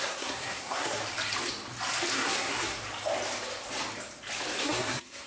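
Water sloshing and splashing as someone wades through knee-deep floodwater in a concrete septic tank, swelling with each stride.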